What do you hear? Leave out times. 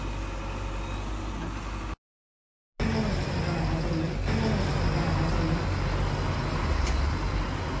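Diesel engine of a JCB construction machine running steadily.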